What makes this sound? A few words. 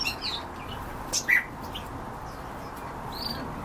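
bird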